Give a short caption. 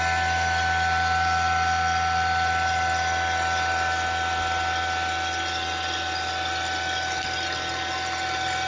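Fieldpiece VP85 8 CFM vacuum pump running steadily with its gas ballast open, pulling down an HVAC refrigerant system.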